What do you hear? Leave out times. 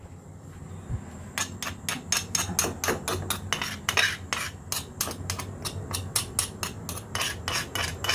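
Chillies and spices pounded and ground with a pestle in a mortar (ulekan and cobek): a few heavy knocks.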